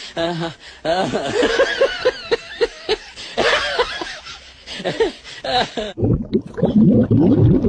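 Voices with laughter. About six seconds in, this gives way to a denser run of lower-pitched, voice-like sounds.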